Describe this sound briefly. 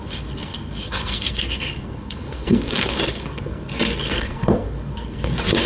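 A broad kitchen knife slicing a red chilli on a wooden chopping board: the blade scraping through the pod.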